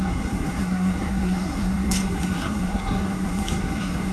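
Wet mouth sounds of fresh strawberries being chewed: soft squishes and a few small clicks, over a steady low hum.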